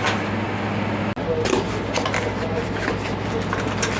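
Cardboard boxes handled and opened by hand: cardboard and paper rustling, with several short sharp knocks, the loudest a little under two seconds in.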